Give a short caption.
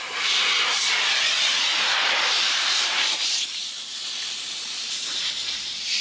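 Clicks and knocks of a coiled air hose and its fittings being handled.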